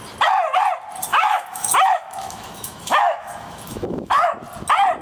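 A beagle barking up into a tree at a squirrel it has treed, baying on and off: about eight short, high barks, each falling in pitch.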